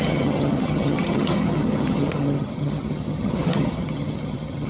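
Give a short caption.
City bus engine and drivetrain heard from inside the bus, with whines that rise in pitch as the bus picks up speed.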